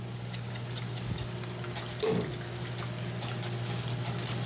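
Wire whisk beating eggs and cream in a glass bowl, with many light clicks of the whisk against the glass, over a steady low hum. A brief voice sound about two seconds in.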